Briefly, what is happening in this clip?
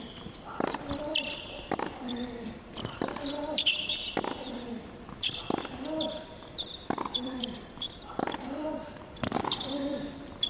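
Long tennis rally on an indoor hard court.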